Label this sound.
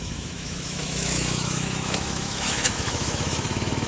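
vehicle engine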